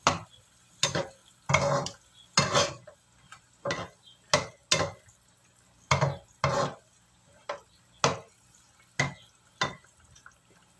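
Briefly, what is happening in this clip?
Spatula scraping and knocking against a wok as a saucy stew is stirred.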